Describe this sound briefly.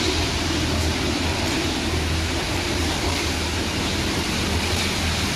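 Tram running along the track: a loud, steady rumble with a low hum.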